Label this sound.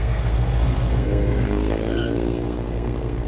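car engine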